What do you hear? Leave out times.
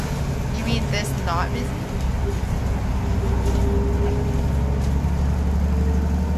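Engine and road noise inside a moving city bus: a steady low rumble that swells and eases several times as the bus speeds up and slows, with a faint rising whine at times.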